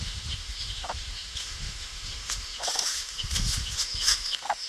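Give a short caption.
Brahma mother hen clucking in short, repeated notes to her brood, with her week-old chicks peeping in quick, high chirps around her.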